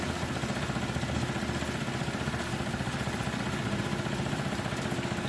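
Small single-cylinder petrol engine running steadily with a fast, even beat, belt-driving a dry-coffee huller and its blower fan.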